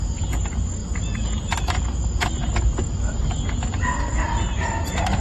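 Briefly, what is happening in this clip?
A rooster crowing several times, with scattered light clicks of hand tools as screws are run in.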